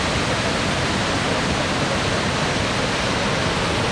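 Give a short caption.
Niagara Falls: loud, steady rushing of the water pouring over the brink and crashing into the gorge below, an even wall of noise that does not change.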